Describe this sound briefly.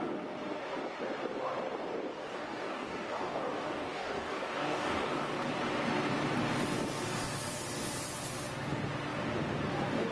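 A passenger train rolls slowly past.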